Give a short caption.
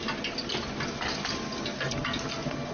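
Starch-dusted conger eel pieces deep-frying in hot oil: a steady sizzle with many small irregular pops and crackles.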